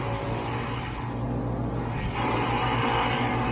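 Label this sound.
snowmobile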